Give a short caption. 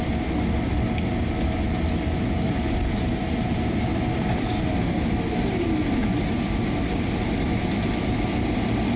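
Steady cabin rumble of a Boeing 777-300ER taxiing after landing, from its GE90-115B engines and wheels rolling on the taxiway.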